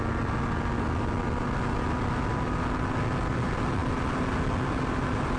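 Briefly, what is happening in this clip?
Heavy wind rush over the microphone at high speed, with the 2017 Yamaha FZ-09's 847 cc inline-three engine note faint underneath.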